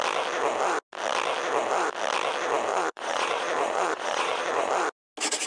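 Harsh, scratchy noise effect in three blocks of about two seconds each, each cut off abruptly. Near the end it gives way to a fast, even rattling buzz.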